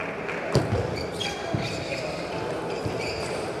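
Table tennis ball clicking off rackets and the table in a short doubles rally: a handful of sharp clicks, mostly in the first two seconds.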